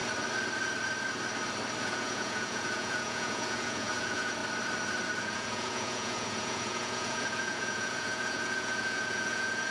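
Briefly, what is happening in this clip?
Metal lathe running steadily at speed, its motor and gearing giving a constant hum with several steady tones, while a turning tool cuts a thin metal pin; a higher whine comes and goes through it.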